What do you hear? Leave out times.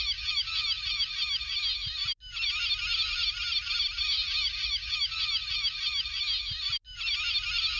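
A dense flock of gulls calling over one another, many overlapping cries at once.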